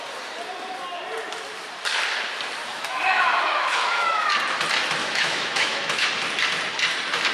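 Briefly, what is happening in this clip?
Ice hockey game sounds: indistinct shouting voices over a busy run of sharp clacks and taps from sticks and puck on the ice.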